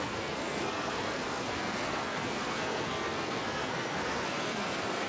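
Creek water rushing over rocks in small cascades, a steady even rush.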